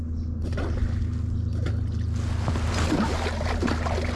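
A catfish clonk struck into the water three times, about two-thirds of a second apart, starting about three seconds in. Each stroke gives a short, deep, hollow plop, the sound used to call catfish up to the bait. A steady low hum runs underneath.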